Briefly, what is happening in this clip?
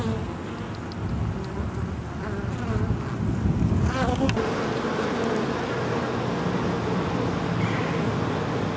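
Steady buzzing of a honey bee colony crowding and flying about the entrance to its nest in a tree hollow, many bees close to the microphone.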